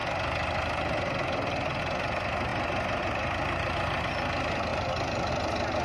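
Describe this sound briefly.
Massey Ferguson 375 tractor's diesel engine running steadily, with a knocking diesel clatter.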